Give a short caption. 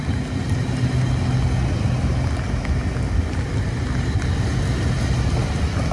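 A train running past: a steady rumble of wheels on the rails with wind buffeting the microphone.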